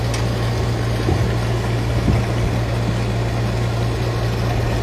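Steady low electrical hum from an energized pump control panel and its 220-to-380 V step-up transformer, with the pump running.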